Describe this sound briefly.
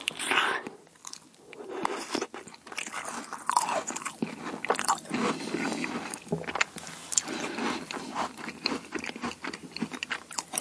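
A strawberry tart with a dark cookie crust being cut with a plastic knife, with soft scraping and crackling.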